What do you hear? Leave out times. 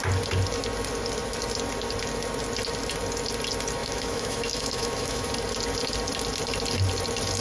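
Chopped garlic frying in a little oil in a wok.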